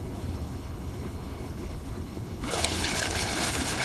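Low rumble, then about two and a half seconds in a loud crackling hiss starts suddenly: spaghetti and meat sauce sizzling in a hot pan.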